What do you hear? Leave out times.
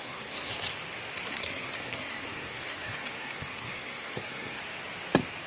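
Wooden sticks and bamboo lengths knocking against each other as they are handled and set down.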